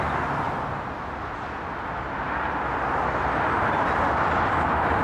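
A steady rushing noise that slowly swells, loudest about four to five seconds in, then drops away near the end.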